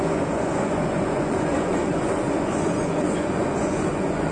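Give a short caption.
MTR Tsuen Wan Line M-Train running at speed through a tunnel, heard from inside the carriage: a loud, steady rumble of wheels on rail and traction equipment with no breaks.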